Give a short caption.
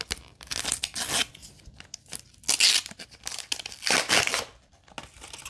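Plastic toy packaging being handled and torn open.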